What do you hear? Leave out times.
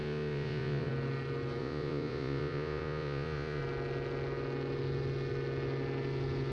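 Paramotor trike's engine and propeller running hard and steady through the takeoff and climb.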